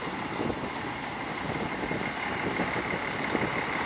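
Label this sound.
traffic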